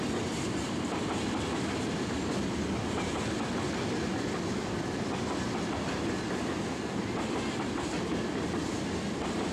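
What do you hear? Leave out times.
A long freight train of loaded LPG tank cars rolling steadily past, its steel wheels clattering over the rail joints.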